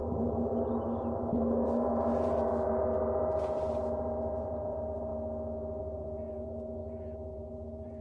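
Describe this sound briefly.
Two suspended gongs, a Bifrost titanium gong and a Water gong, ringing together in a sustained wash of many tones. The sound swells.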